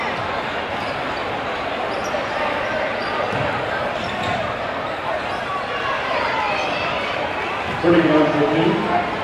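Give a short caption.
Basketball game in a gym: a ball dribbled on a hardwood court over crowd noise.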